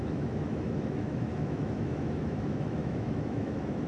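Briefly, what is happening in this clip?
Boeing 787-9 cabin noise at a window seat beside the engine: a loud, steady low rumble of jet engine and rushing air, with no changes.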